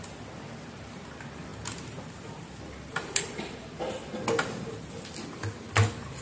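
Irregular small clicks and taps of a blender's circuit board and wiring being handled on a workbench, sparse at first, then more frequent and louder in the second half, the loudest about five and a half seconds in.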